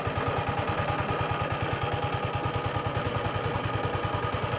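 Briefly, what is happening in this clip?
Small boat's engine running steadily at constant speed, a fast, even chugging beat with a steady whine over it.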